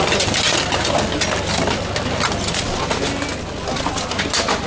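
Armoured fighters in a full-contact medieval melee: irregular sharp clanks and knocks of weapons striking steel armour, helmets and shields.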